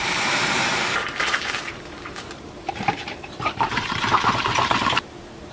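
A steady hiss of milk heating in a saucepan on a gas hob for about the first second. It is followed by quick, irregular clicks and scrapes of a utensil whisking a custard mixture in a plastic jug, which stop suddenly about five seconds in.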